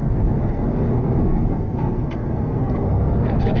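Steady low road and engine rumble of a car driving, heard from inside the cabin.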